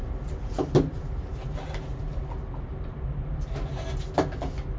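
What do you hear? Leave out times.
Small cardboard box being opened by gloved hands: the lid lifted off and the stack of cards slid out.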